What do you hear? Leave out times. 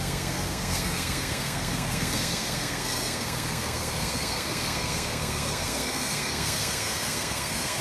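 AH-64 Apache helicopter running on the ground, its twin turboshaft engines and main rotor giving a steady low rotor drone.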